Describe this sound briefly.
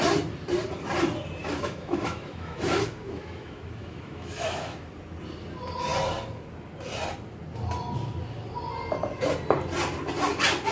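A spoon scraping and pressing thick tamarind-date chutney through a stainless steel mesh strainer in repeated strokes.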